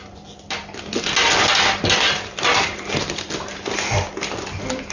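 A bag strap's metal clasp hardware clinking and scraping as the strap is handled and clipped onto a bag. It comes as an irregular string of light clicks and rustles that starts just under a second in.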